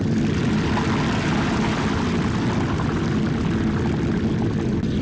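Hot oil sizzling steadily in a wok as chunks of potato deep-fry, starting about a quarter second in, over a low steady rumble.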